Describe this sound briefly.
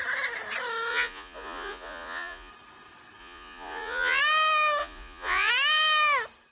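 A cat meowing: several faint meows.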